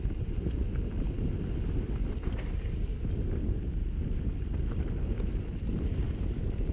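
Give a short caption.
Wind buffeting a bike-mounted action camera's microphone as a mountain bike rolls down a dirt singletrack, a steady low rumble mixed with tyre noise. Occasional small clicks and rattles from the bike come through.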